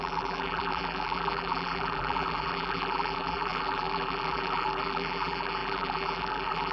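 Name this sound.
shortwave radio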